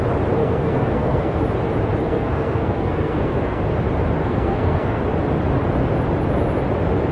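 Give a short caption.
Snowstorm wind blowing in a steady low roar with a faint howling tone.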